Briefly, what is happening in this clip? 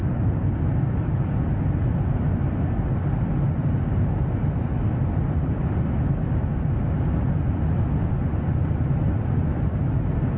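Jet airliner engine noise: a steady, deep, unchanging drone of even noise, heaviest in the low end with a softer hiss above.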